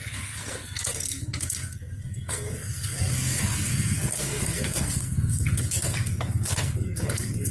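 Scattered clicks and taps of a small TV speaker's metal frame and tools being handled on a workbench, over a steady low rumble that grows louder about a third of the way in.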